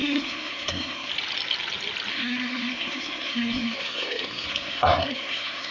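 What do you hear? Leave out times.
Cassava chunks deep-frying in very hot oil: a steady, even sizzle. A handful of short knocks cut in.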